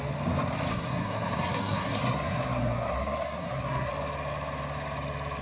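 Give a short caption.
Bobcat T650 compact track loader's diesel engine idling steadily.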